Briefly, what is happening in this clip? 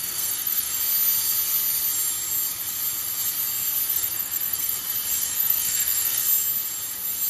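Boeing CH-47D Chinook's turboshaft engines spooling up.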